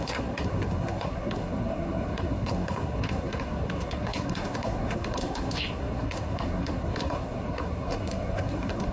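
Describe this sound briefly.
Eurasian tree sparrows pecking rice from a wooden feeder tray and milk carton.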